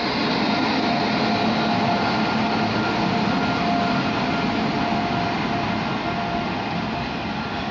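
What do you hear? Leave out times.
A WAP-7 electric locomotive sounds its horn on one steady note.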